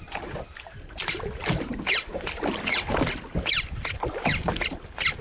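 Small water slaps and splashes against the hull of a drifting boat, coming irregularly about twice a second.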